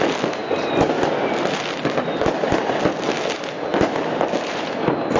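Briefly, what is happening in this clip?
Many fireworks rockets and firecrackers going off all around at once: a dense, unbroken crackle of overlapping bangs with no gaps.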